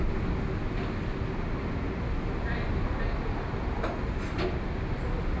鹽埕區中原里, Kaoshiung City - In the restaurant
In the restaurant, Traffic Sound
Kaohsiung City, Taiwan